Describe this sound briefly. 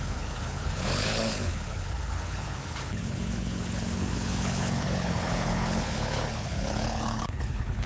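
ATV and side-by-side engines running and revving in mud.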